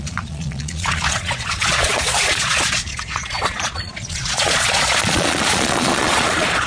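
Water splashing and sloshing as two dogs, one of them a Belgian Malinois puppy, wade and paddle out through shallow lake water. The splashing builds after about a second and is heaviest around four and a half to five and a half seconds in.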